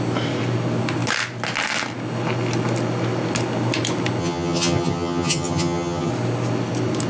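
.357 Magnum revolver being unloaded: a quick run of sharp metallic clicks and clinks about a second in as the cylinder is opened and the cartridges are ejected, then scattered single clinks of loose cartridges being handled, with a louder clink near the end.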